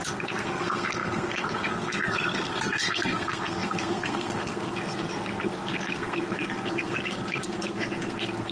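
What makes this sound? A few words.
curry bubbling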